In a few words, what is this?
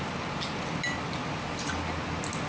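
chopsticks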